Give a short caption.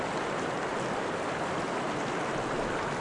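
Steady running water, a continuous even rush with no breaks or changes.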